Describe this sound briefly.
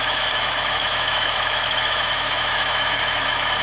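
Metal lathe running steadily, taking a light facing cut across an aluminium propeller plate to skim its face true.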